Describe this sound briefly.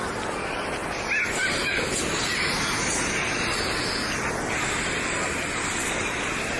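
Steady wash of sea surf and distant beach crowd noise.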